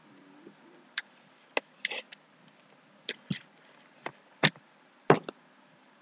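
A run of about ten sharp, irregular clicks and taps from a computer keyboard and mouse being handled, bunched between about one and five and a half seconds in, with the loudest near the end.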